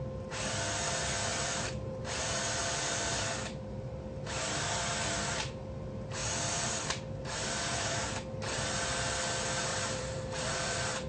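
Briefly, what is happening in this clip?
A handheld power tool cleaning metal down to bare shine for welding. It runs steadily.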